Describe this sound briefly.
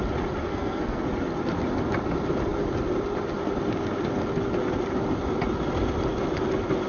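7.5-inch gauge miniature train running along the track, its engine giving a steady drone with a low rumble from the running gear.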